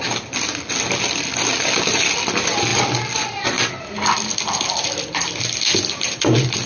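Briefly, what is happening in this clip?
Thin plastic bags crinkling and rustling as they are pulled off studio monitor speakers, with scattered clicks and several dull thumps from the speaker cabinets being handled.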